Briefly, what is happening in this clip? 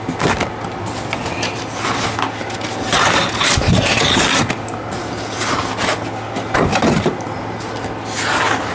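Irregular handling noises.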